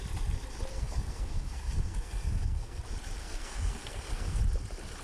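Wind buffeting the microphone in uneven gusts, over the wash of small sea waves against a rocky shore.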